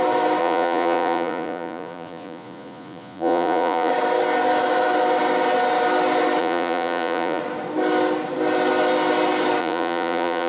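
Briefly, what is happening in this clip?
Multi-note air horn of a Norfolk Southern diesel freight locomotive, sounded in two rounds of long, long, short, long blasts, the grade-crossing signal.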